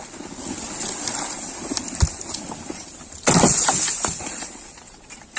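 Stones and earth being worked loose from an old dry-stone wall: scraping and small knocks, a sharper knock a little past halfway, then one loud crash of rubble about three and a half seconds in.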